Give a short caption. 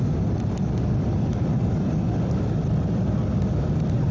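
Cabin noise of an Embraer 175 on final approach: a steady roar of its GE CF34 turbofan engines and the air rushing past.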